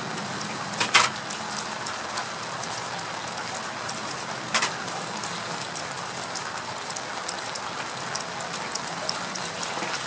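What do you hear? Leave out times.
A tin-can sand-casting flask being handled and opened.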